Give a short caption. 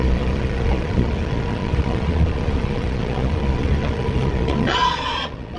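Steady machine hum inside a pig transport truck.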